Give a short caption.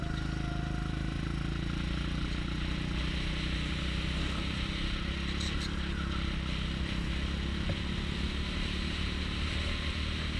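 Go-kart engine of a RiMO kart running at speed, heard close up from on board.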